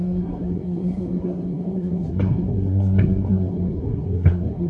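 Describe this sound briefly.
Steady low hum with a few soft clicks and taps of a knife slicing a banana into a dish.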